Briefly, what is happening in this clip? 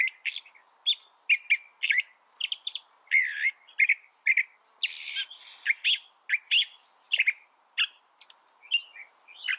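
California thrasher singing.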